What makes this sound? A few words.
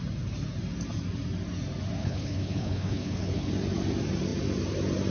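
vehicle engine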